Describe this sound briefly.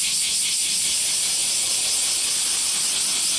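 A chorus of summer cicadas buzzing, loud, shrill and steady, with a fast pulsing texture.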